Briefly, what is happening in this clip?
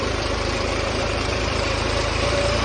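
New Holland 3630 tractor's three-cylinder diesel engine running, heard from the driver's seat.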